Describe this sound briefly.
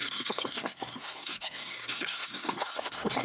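Hand sanding pine with 220-grit sandpaper.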